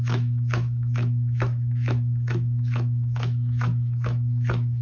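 A deck of sleeved trading cards being shuffled by hand, with a short soft snap of the cards about twice a second in a steady rhythm, over a constant low hum.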